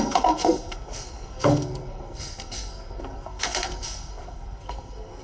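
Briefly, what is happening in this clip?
Metal hand tool knocking and scraping against the rear main seal housing on a Mitsubishi 4B12 engine block as the seal is worked.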